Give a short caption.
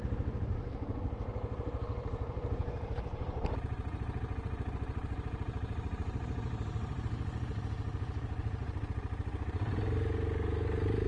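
ATV engine running under way across sand, its revs changing with the throttle.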